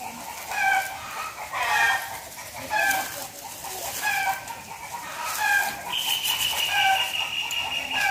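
Chicken clucking repeatedly, short calls about once a second. About five and a half seconds in, a steady high-pitched tone joins and holds.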